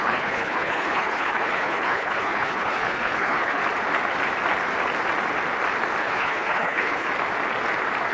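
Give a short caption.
A large crowd applauding, unbroken and steady throughout.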